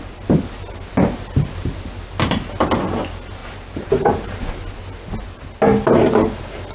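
Golf club striking a ball off a hitting mat on a small chip shot: one sharp click a moment in, the loudest sound. Several quieter knocks and thuds follow, with a short cluster of them near the end.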